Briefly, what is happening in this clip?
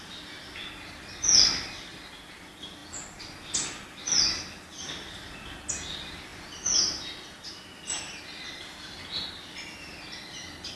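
Gouldian finches calling.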